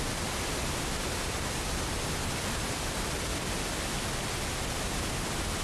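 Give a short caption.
Steady, even hiss of a microphone's background noise, with no other sound.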